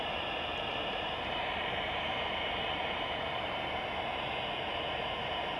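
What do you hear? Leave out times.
Ghost-box radio playing a steady hiss of static, even in level and without clear breaks.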